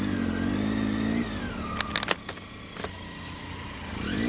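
Motorcycle engine running at low speed in slow traffic, its pitch rising and falling with the throttle, with a quick cluster of sharp clicks about two seconds in.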